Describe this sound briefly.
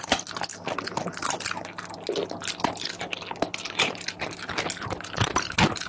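Shiba Inu chewing a chicken foot: a continuous run of crunches and clicks as its teeth work through the bone and cartilage.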